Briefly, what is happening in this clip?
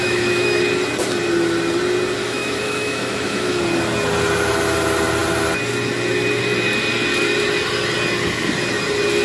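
Upright vacuum cleaner running steadily as it is pushed back and forth over carpet in a dry pre-vacuum, a continuous motor drone with a steady whine.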